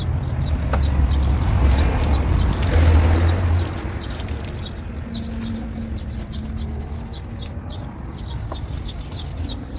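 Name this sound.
bird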